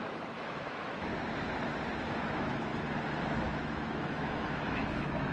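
Lava fountain jetting from Piton de la Fournaise's erupting spatter cone: a steady rushing noise with a low rumble underneath, mixed with wind on the microphone.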